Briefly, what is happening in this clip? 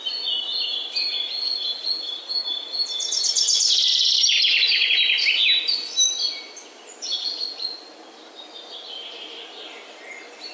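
Birds singing: high chirps and trills.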